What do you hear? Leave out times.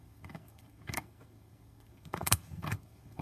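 Pit bull gnawing a beef bone: irregular sharp cracks and clicks of teeth on bone, coming in clusters.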